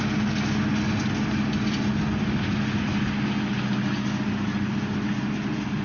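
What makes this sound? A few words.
tractor engine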